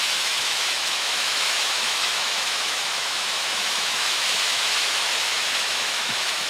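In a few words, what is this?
ambient noise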